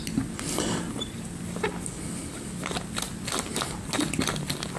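Multi-tool Allen wrench turning out the grip screw of a revolver, then the wooden grip being worked off the frame: a short, sharp high squeak-click right at the start, followed by faint scattered clicks and light knocks of metal and wood.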